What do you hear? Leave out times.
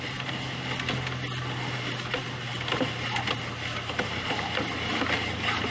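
Sewer inspection camera's push cable being pulled back out of the drain line and onto its reel: a steady mechanical rattle over a low hum.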